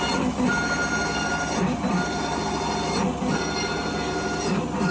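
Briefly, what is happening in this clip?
Sirona CEREC MC X dental milling unit milling a crown under water spray: a steady whine over a wet hiss, which drops out briefly several times as the milling tools pause and re-engage.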